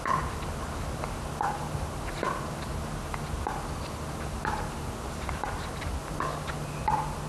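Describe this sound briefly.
Pickleball rally.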